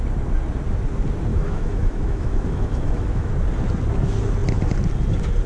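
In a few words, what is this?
wind noise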